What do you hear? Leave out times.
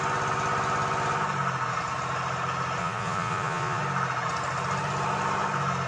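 Komatsu 3D84 three-cylinder diesel engine of a PC20 mini excavator running and smoking heavily, an engine with low power, black smoke and hard starting.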